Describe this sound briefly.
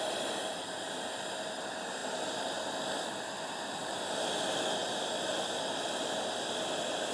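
Bissell 3-in-1 stick vacuum, used as a hand vacuum, running steadily with a whirring motor whine as its nozzle is worked over a thick shag rug.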